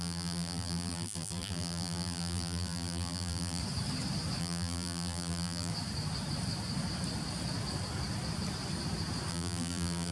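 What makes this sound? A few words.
insects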